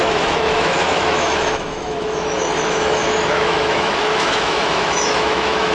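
Interior noise of a 2008 Orion VII NG CNG transit bus under way: the Cummins ISL-G inline-six engine and drivetrain running, with road rumble and a steady whine. The noise dips briefly about one and a half seconds in, and there is a single knock near the end.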